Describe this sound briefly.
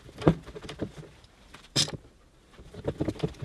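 F-clamps being slid along their bars and screwed tight on a glued-up pine carcass: irregular clicks and knocks, spread through with short pauses.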